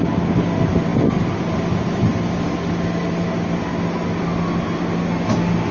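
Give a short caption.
Interior sound of a JR 205 series electric train motor car running slowly as it brakes into a station: steady low hum of the equipment under the floor with rumble of wheels on rail.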